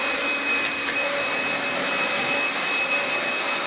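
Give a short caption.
Makita DCL180 18V cordless stick vacuum running steadily with a high whine as it cleans.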